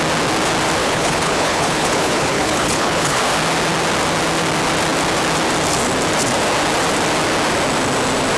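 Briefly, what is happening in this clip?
Model combat plane's motor and propeller running in flight, picked up by a small camera mounted just behind the propeller: a loud, steady rush of propeller and wind noise with a faint hum underneath.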